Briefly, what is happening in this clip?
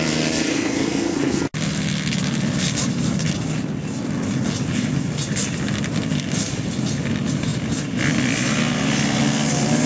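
Several Yamaha Banshee quads, with 350 cc two-stroke twin engines, revving hard and running as they race across sand, the engine pitch rising and falling as they accelerate and pass.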